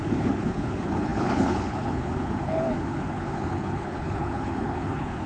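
Steady low rumble of road traffic, with one vehicle swelling louder about one and a half seconds in.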